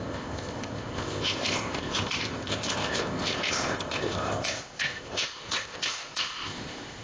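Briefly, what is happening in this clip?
Sharp metallic clicks and clinks of hand tools and parts on an aluminium V8 engine block during crankshaft and connecting-rod assembly. A few scattered clicks sound over a low workshop hum.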